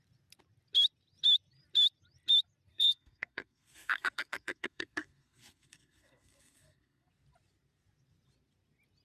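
Francolin (teetar) calling: five loud, sharp high notes about half a second apart, then a quick run of about a dozen lower notes three and a half to four and a half seconds in.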